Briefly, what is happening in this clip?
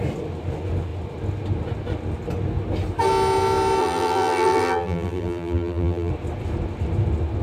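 Cab of a ZCU-30 diesel-electric locomotive under way: steady engine rumble and wheel-on-rail noise.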